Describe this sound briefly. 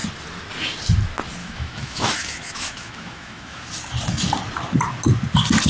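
Two Chihuahua puppies play-wrestling: scuffling and quick clicks and knocks.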